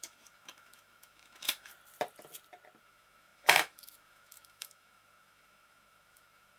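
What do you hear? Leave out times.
Scattered sharp clicks and clacks of small hard plastic pieces being handled: resin diamond painting drills and their little storage pots.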